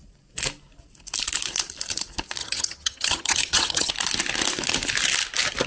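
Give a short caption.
Hands unboxing surprise-egg toys: a plastic egg and a paper wrapper being handled and torn open, with small sharp clicks and taps throughout.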